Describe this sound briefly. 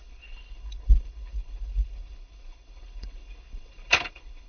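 Low rumble of gale wind buffeting the microphone aboard a small sailboat riding to a sea anchor, with a few sharp knocks from the boat.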